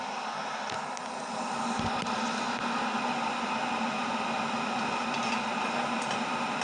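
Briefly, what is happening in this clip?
Egg cooking in a pot with a steady sizzling hiss over a constant mechanical hum.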